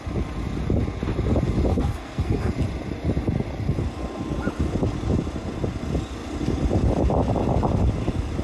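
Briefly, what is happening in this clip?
Wind buffeting the microphone in irregular gusts, a low rumbling noise that surges and dies away several times.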